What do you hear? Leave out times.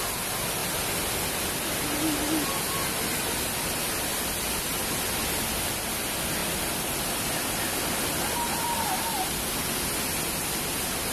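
Heavy rain pouring onto a concrete yard and puddled ground, a steady dense hiss of falling and splashing water.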